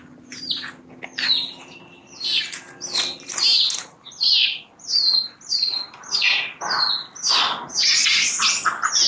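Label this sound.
monkey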